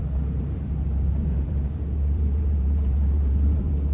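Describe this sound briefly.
Safari truck driving along, a steady low engine and road rumble heard from aboard the vehicle.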